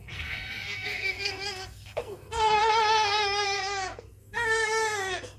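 Newborn baby crying: four wails in a row with short catches of breath between, each dropping in pitch as it ends.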